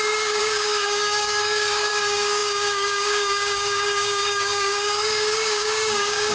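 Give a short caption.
High-speed rotary tool running steadily with a high whine.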